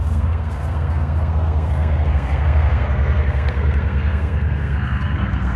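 An engine running steadily, a low hum with a fast, even throb.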